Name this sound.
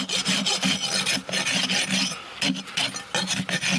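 hoof rasp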